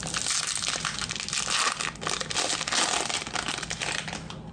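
Foil wrapper of a 2021 Topps Series 1 jumbo pack crinkling and crackling as it is ripped open and peeled off the stack of cards; the crinkling stops near the end.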